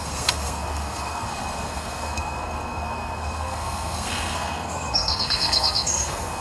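A small bird singing a short phrase of about seven quick, evenly spaced high notes about four and a half seconds in, over a steady low rumble of wind on the microphone and a faint outdoor hiss.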